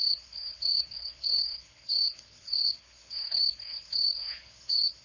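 Cricket chirping: short, high chirps repeating about two to three times a second.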